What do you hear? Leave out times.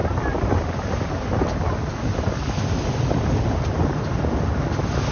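Motorboat under way: a steady engine drone mixed with water rushing past the hull and wind buffeting the microphone.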